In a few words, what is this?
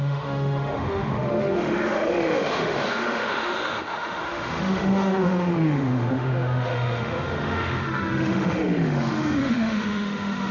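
race car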